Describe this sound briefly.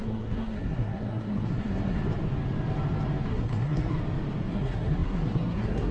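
Kubota M7060 tractor's diesel engine running steadily while it works an 80-inch Pronovost snowblower through heavy wet snow, with a few sharp clicks or knocks.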